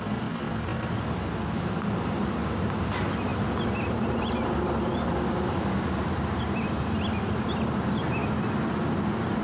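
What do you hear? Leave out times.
Steady outdoor background rumble like distant road traffic.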